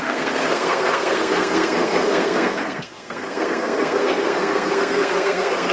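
Lima H0-scale model diesel locomotive running steadily around a layout: a constant small-motor whirr with its wheels rolling on the track, dipping briefly about three seconds in.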